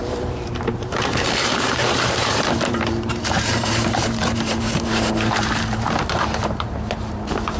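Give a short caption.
Metal hand scoop scraping through crushed, granular biochar in a plastic bucket, and the char pouring into a plastic bag that crinkles as it is held open. The crunching and rustling comes in several long stretches as scoop after scoop is filled and tipped in.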